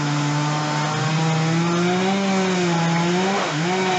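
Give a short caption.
A chainsaw cutting through a tree trunk, its engine pitch rising and falling over and over as the chain bites and frees in the wood.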